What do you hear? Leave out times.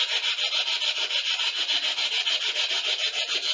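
A steady, rapidly pulsing scratchy hiss, like rasping static, with a few brief louder scrapes or knocks on top of it.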